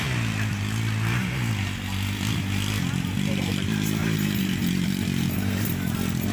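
Dirt bike engine revving up and down as it is ridden, getting louder as it comes closer.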